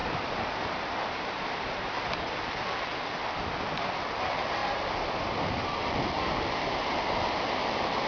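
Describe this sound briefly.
Rough ocean surf breaking on a sandy shore.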